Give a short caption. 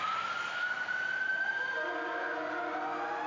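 Fire engines responding.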